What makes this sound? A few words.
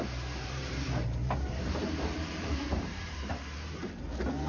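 vehicle engine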